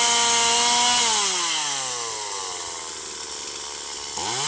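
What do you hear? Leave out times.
Two-stroke chainsaw cutting through fallen branches.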